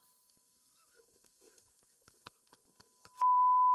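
A single steady, loud test-tone beep, the kind played under broadcast colour bars, begins about three and a half seconds in after a few faint clicks.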